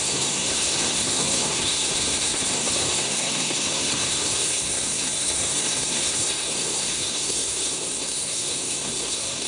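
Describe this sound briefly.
TIG welding arc on an aluminium Harley-Davidson panhead cylinder head, running without a break as a steady hissing buzz. The welder is AC, the usual current for TIG on aluminium.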